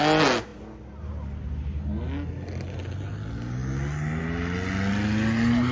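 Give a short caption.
A car engine revving hard under acceleration, its pitch climbing.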